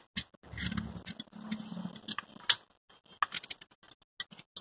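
Small kitchen knife scraping the white pith out of a raw papaya slice: faint, irregular short scrapes and clicks, one a little louder near the middle.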